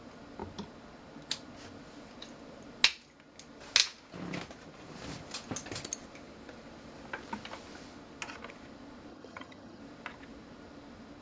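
Scattered clicks and taps from handling test leads and plugs at a multimeter, with two sharper clicks about three and four seconds in, over a faint steady hum.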